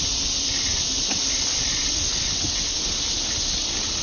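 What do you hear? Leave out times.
Steady noise of riding a bicycle along a paved trail: wind buffeting the microphone and tyres rolling on asphalt, under a constant high hiss, with a few faint ticks.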